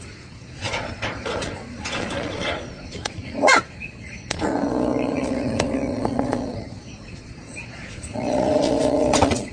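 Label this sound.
bird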